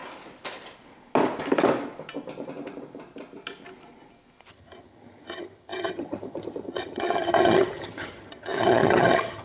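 Electrical cord pulled through a homemade wire stripper, a drilled steel bar held in a vise, its insulation scraping and rasping against the steel cutting edge as it is slit open. It comes in several rasping pulls, with a sharp start about a second in and the strongest pulls near the end.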